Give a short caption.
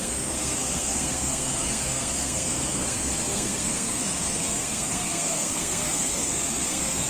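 Davis Falls (Patale Chhango) in heavy monsoon flow: a loud, steady rush of falling water plunging into the gorge, unbroken throughout.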